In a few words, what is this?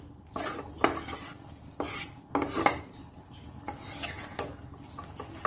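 spatula stirring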